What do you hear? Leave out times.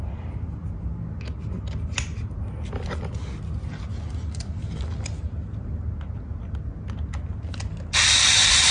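Cordless electric screwdriver running in several short bursts of whirring, driving out the screws of an RC car's center differential case.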